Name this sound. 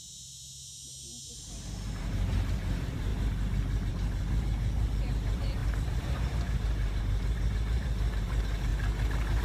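engine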